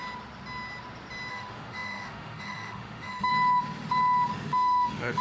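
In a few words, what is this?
reverse alarm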